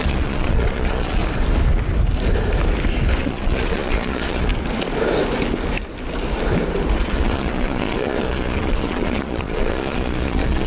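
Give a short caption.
Wind buffeting the action-camera microphone as a mountain bike rolls along a rocky dirt singletrack, with tyres crunching over gravel and frequent short clicks and rattles from the bike.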